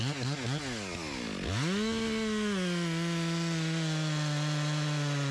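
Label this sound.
chainsaw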